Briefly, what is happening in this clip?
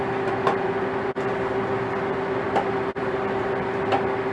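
Harvest Right freeze dryer running with a steady hum, its refrigeration already cooled down. A few light knocks as food trays are slid onto its shelves.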